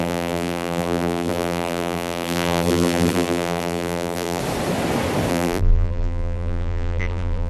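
Surf washing onto a sandy beach, with wind, swelling about two and a half seconds in. About five and a half seconds in it cuts abruptly to the steady low hum inside a car's cabin.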